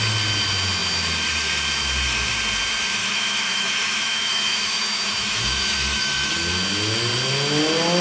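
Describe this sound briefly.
Cordless drill spinning a brake-cylinder hone inside a corroded rear drum-brake wheel cylinder, honing out the bore.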